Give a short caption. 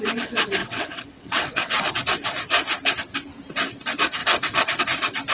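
Felt tip of a red Sharpie permanent marker scratching across paper in rapid back-and-forth strokes, filling in colour.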